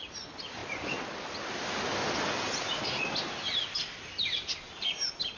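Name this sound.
waves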